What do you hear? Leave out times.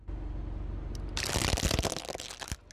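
Brittle objects cracking and crunching under a car tyre as it rolls over them, in several short clips joined by abrupt cuts.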